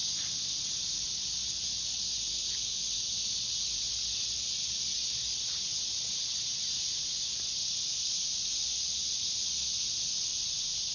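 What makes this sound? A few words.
insects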